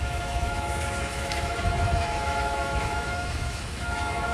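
Train horn sounding a multi-note chord in long held blasts, with a short break about four seconds in, over a low rumble.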